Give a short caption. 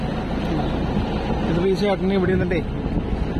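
Small passenger motorboat's engine running steadily while under way, with people talking over it.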